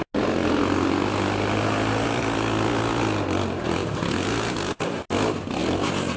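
Dirt bike engine held at high revs on a steep hill climb, with a few brief moments where the sound cuts out. It gets quieter near the end as the bike goes down.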